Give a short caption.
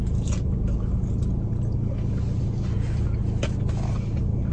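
Pizza being bitten into and chewed with the mouth closed, faint scattered wet mouth clicks over a steady low hum.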